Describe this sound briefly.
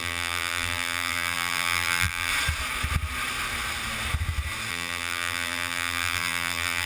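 Kid kart engine heard close up from on board while racing, its pitch climbing for long stretches along the straights and dropping sharply several times as the kart slows for corners.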